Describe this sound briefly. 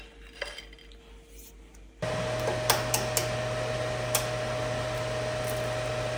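An egg frying in a small pan on a gas burner.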